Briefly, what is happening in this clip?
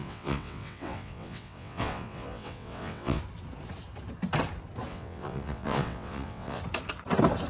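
Roofers tearing old asphalt shingles off the roof overhead.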